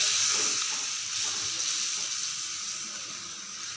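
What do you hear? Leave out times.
Wet ground masala paste hitting a hot karahi of fried chicken and sizzling loudly.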